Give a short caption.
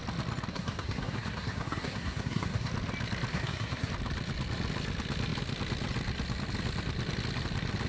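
Vintage tractor engine running steadily, with a loud, rapid, even beat of exhaust pops.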